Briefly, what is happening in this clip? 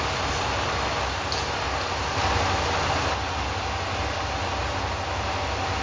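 A Kanto Railway Joso Line diesel railcar arriving.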